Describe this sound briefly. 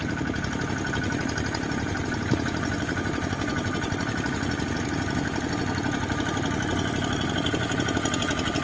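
Single-cylinder Kubota diesel engine of a two-wheel walking tractor, running steadily as the tractor drags a leveling board through flooded paddy mud.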